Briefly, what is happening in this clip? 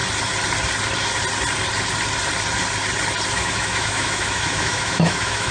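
Chunks of meat frying in hot fat in an aluminium kazan: a steady, quiet sizzle over a low hum.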